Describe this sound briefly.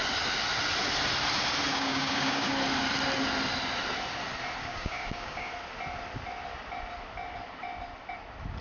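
A 15-car JR East E233-series electric commuter train (E233 plus E231 sets) passes close by.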